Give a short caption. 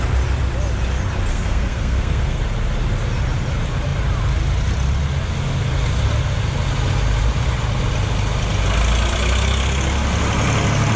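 Vintage tractor engines running as the tractors drive through a shallow ford.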